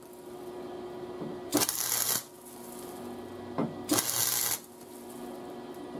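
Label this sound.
welder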